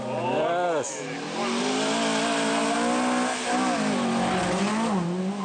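Volvo Amazon 122 S rally car's four-cylinder engine revving hard as the car pulls away again after stopping on the stage and drives close past, with tyre noise. The engine note climbs, drops briefly at a gear change about three and a half seconds in, then runs on lower.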